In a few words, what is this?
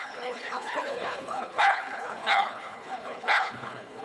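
dog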